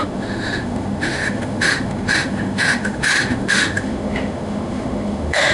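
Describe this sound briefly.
Light metallic clicks and taps of brass oil-lamp burner parts being handled and fitted together.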